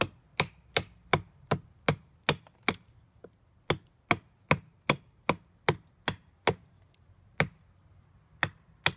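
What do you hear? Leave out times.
Forged bushcraft axe, a steel hatchet head set through a wooden club handle, chopping into a stick braced on a stump.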